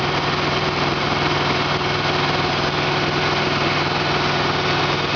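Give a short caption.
Aquatic weed harvester's engine running steadily at a constant pitch.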